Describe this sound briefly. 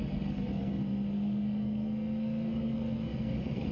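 Vintage race car's carbureted engine at racing speed, heard from inside the cockpit, its pitch rising and falling again and again as it accelerates, lifts and changes speed through the corners.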